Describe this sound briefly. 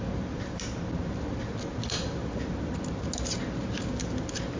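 A metal weeding pick picking and peeling pieces of adhesive-backed foil off its paper liner.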